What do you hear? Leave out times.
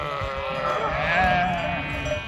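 A large flock of sheep bleating, many calls overlapping one another without a break, some high and some low.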